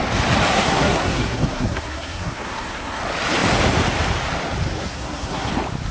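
Surf washing onto the beach, rising and falling twice, with wind buffeting the microphone.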